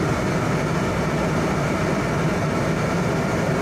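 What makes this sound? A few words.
furnace blower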